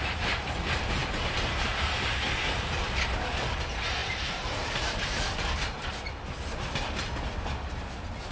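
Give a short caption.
Train hauled by an ET22 electric locomotive rolling past at close range, its wheels clicking rapidly over the rail joints.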